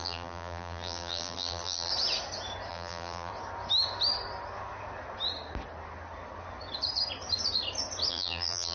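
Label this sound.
songbird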